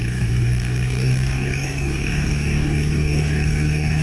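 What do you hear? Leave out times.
Vehicle engine under way on the road.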